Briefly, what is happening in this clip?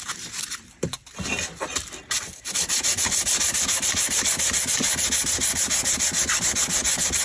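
400-grit sandpaper held in the hand and scrubbed back and forth on a steel cleaver blade.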